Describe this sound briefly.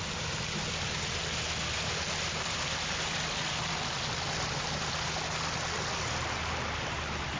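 Spring floodwater rushing through a channel it has cut under the road.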